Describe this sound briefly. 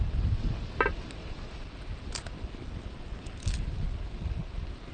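Vegetables and meat sizzling in a kazan over a wood fire, with a few sharp clicks.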